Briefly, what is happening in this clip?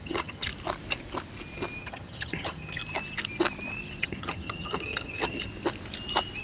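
A person chewing and crunching mouthfuls of raw beef and fresh greens close to the microphone, with many sharp wet mouth clicks scattered irregularly throughout.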